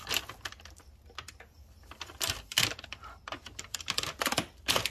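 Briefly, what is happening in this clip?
Irregular crackling and clicking of plastic wrapping and tape being cut and pulled away from a lithium-ion e-bike battery pack, in quick clusters of sharp clicks.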